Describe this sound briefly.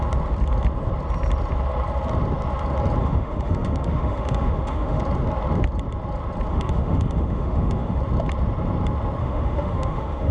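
Riding a road bicycle: steady wind rumble on the microphone with tyre and road noise.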